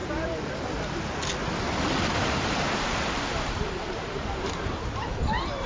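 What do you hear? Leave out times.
Steady wind and surf noise on the sea.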